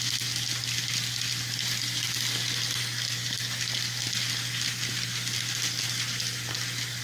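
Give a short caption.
Model passenger train rolling past on the layout track: a faint steady hiss with many small ticks of the wheels over the rail joints, over a steady low hum.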